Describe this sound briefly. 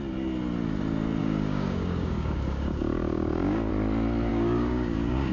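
A vehicle engine running under changing throttle, its pitch rising and falling over and over as it speeds up and eases off, over a steady low rumble.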